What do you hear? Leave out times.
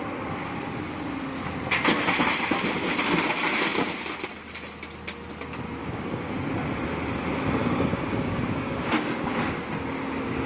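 Tata Hitachi 200 tracked excavator working in broken rock: the diesel engine and hydraulics run with a steady hum while the bucket scrapes and rocks clatter.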